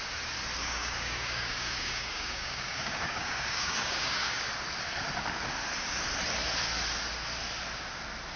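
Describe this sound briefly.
Steady hiss of rain and of car tyres on a wet road, swelling and fading several times as vehicles pass.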